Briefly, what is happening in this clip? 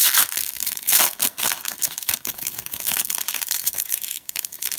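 A foil pack of Panini Certified football trading cards being torn open and its crinkly wrapper pulled away from the cards. It makes a dense run of crackling and tearing.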